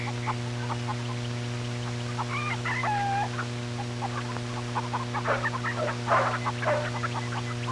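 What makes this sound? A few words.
chicken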